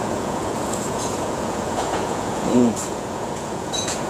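Steady rumbling background noise, with one short voice-like hum about three quarters of the way through, the loudest moment.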